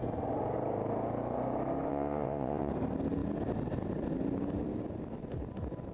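Kawasaki KLR650 single-cylinder engine pulling under way, its pitch rising in several sweeps as it accelerates through the gears, with wind rush on the helmet-mounted microphone.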